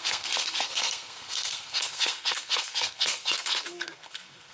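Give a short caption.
Airsoft rifle gunfire.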